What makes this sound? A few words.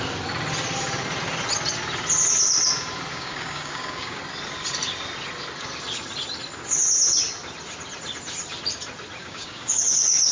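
finch; waterfall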